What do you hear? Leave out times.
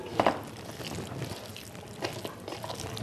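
Fingers squishing and mixing cooked rice with mashed eggplant on a metal plate: soft, irregular wet squelches and small clicks of the hand against the plate.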